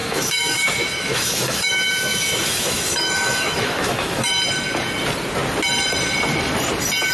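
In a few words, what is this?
train bell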